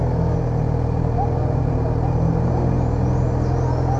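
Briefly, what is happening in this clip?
Yamaha XJ6's inline-four engine running steadily at low speed.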